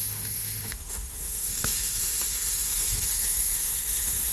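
Chicken drumsticks sizzling hard in barbecue sauce in a hot frying pan, with a few sharp pops.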